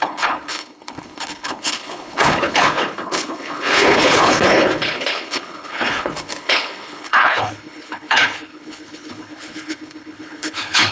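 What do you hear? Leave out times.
Metal parts clinking and knocking in irregular strikes as an auger gearbox is fitted to a chainsaw.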